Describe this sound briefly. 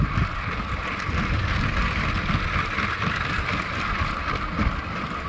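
Lego model train's small electric motor running with a steady whine as the train travels along plastic track, over an uneven low rumble.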